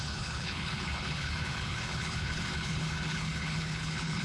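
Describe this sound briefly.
Airbus A320-200's jet engines running at a steady level with a high whine.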